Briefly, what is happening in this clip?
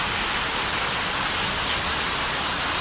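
Water of the Fontana dell'Acqua Paola, a large marble monumental fountain, pouring from its spouts and splashing into its basin: a steady rushing splash.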